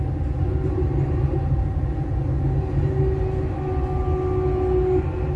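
Dubai Metro driverless train running on elevated track, heard from inside the cabin: a steady low rumble of wheels on rail, with a steady humming tone that comes and goes every second or so.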